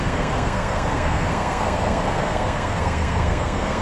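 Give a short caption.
Street traffic noise.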